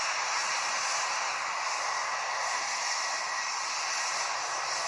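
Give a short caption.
Jet aircraft engines running loud and steady: a rushing roar with a high, steady whine held over it.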